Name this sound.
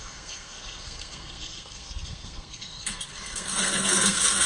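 running tap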